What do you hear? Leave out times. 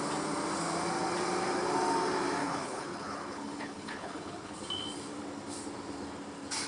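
Diesel engines of a cable logging yarder and grapple machine running under load, revving up and down over and over as logs are hauled up the slope by cable, with a higher whine rising in pitch alongside. A few sharp clanks stand out above the engine noise.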